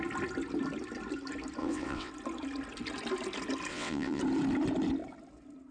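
Toilet flushing: a loud rush of water with gurgling that fades away over the last second and stops.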